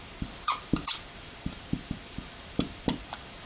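Dry-erase marker writing on a whiteboard: light ticks and taps of the tip, with two short high squeaks about half a second in.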